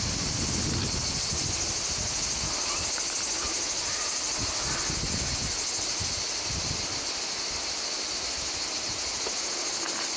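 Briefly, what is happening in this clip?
Steady high-pitched insect chorus.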